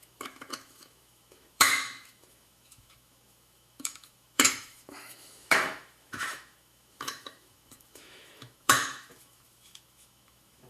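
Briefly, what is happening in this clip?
A center cap clicking and knocking against a Mugen CF-48 aluminium wheel's center bore as it is handled and pressed in to check its fit: irregular sharp clicks and clinks with short scrapes, some single and some in quick runs.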